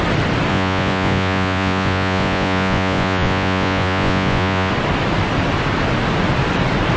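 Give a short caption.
Rain-swollen brook in flood after heavy rainfall, water rushing steadily.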